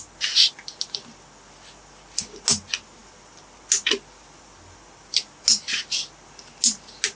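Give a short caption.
Small plastic Lego-compatible bricks being handled and snapped together by hand.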